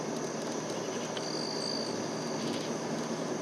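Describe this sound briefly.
Steady night chorus of crickets and other insects, a continuous high trill with short repeated chirps, over the low road and engine noise of a slowly moving car.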